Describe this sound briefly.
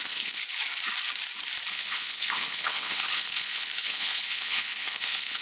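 Garlic fried rice sizzling in oil in a nonstick frying pan, with the spatula scraping and tapping against the pan at irregular moments as the rice is stirred and turned.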